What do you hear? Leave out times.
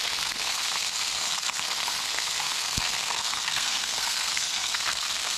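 Small whole fish, red mullet among them, frying in hot oil in a pan over a campfire: a steady, even sizzle.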